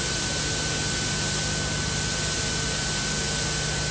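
Steady hiss with a low hum and a faint high whine, the background noise of the recording itself. No tool clicks or other sounds of the work are heard.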